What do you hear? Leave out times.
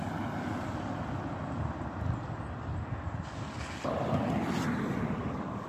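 Road traffic on a town street.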